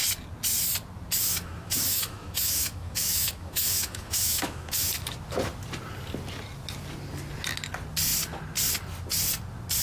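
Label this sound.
spray paint can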